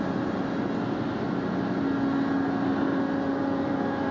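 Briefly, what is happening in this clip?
Steady drone of shipboard machinery, a constant hum with several held tones over a broad rumble.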